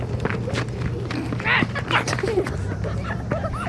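Scattered short children's voices and scuffling over a low steady hum, as kids shove a man away from a small toy car.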